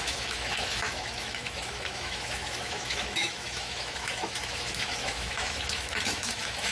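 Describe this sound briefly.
Cubes of pork frying with a steady sizzle in a metal wok, while a metal spatula stirs them, scraping and clinking against the pan many times at irregular intervals.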